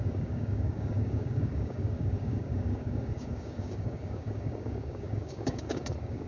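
Domestic cat purring close up while being stroked: a low, wavering rumble. A quick run of about five sharp clicks comes near the end.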